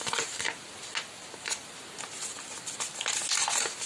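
Plastic and foil cosmetic packaging crinkling as it is handled: scattered crackles, busier in the last second or so.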